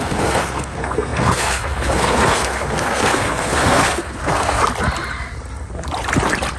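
Marsh water sloshing and splashing in irregular pulses, as of someone wading through shallow water, easing off about four and a half seconds in.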